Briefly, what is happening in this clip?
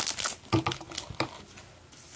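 A Topps Stadium Club trading card pack being torn open: a series of short rips and crinkles of the wrapper.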